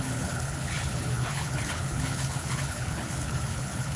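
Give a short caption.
Food sizzling on a steel teppanyaki griddle over a steady low hum, with occasional sharp clicks of metal utensils.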